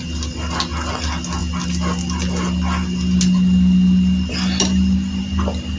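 Wire whisk stirring batter in a glass bowl: faint, scattered clicks of the wires against the glass over a low steady hum.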